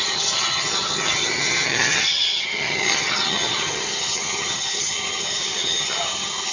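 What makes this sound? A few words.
hair clipper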